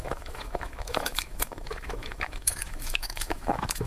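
Close-miked eating of soft layered cream cake: chewing and mouth sounds, with many small clicks and taps from a spoon and a plastic cake container.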